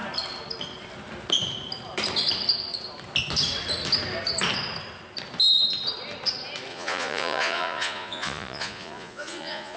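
Basketball bouncing on a hardwood gym floor, with repeated sharp knocks, while players and spectators shout. The sounds echo in the large gym.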